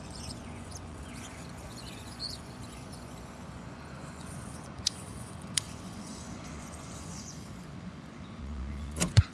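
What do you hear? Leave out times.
Long-handled scraper blade pushed along a bus's painted steel side, peeling off vinyl decal lettering: quiet scraping broken by sharp clicks and knocks of the blade and handle on the metal.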